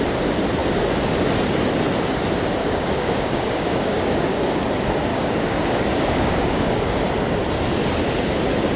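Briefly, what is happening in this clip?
Ocean surf breaking close by and washing up a sandy beach: a continuous rush of water.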